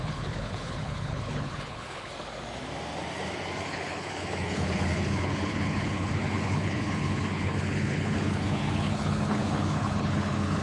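Amphibious excavator's diesel engine running steadily, a low drone that steps up louder about four and a half seconds in and then holds.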